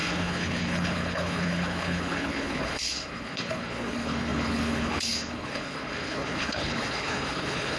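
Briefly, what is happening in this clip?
Scattered sharp metal clicks and taps from snap ring pliers working at the servo snap ring in an AX4N transaxle's aluminium case, over a steady low hum.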